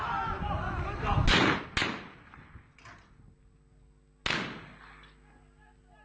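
Gunshots of live fire: a loud shot about a second in, a second shot half a second later, and another about two-thirds of the way through, each trailing off in an echo. Voices can be heard before the first shot.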